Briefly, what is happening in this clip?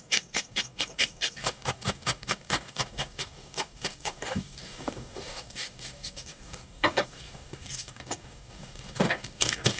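Kitchen prep sounds.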